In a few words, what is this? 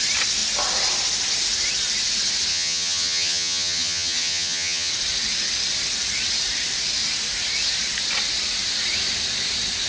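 insects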